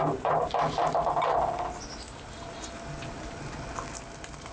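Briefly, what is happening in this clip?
Metal spatula scraping and clattering against a gas grill's grate in three bouts, with food sizzling on the grill.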